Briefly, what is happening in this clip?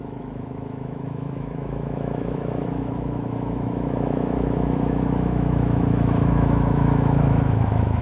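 Suzuki DR650's single-cylinder four-stroke engine running as the motorcycle rides off.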